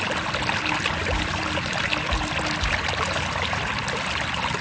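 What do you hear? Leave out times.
Water trickling and running steadily in a shallow paddy-field channel, with a few louder thumps.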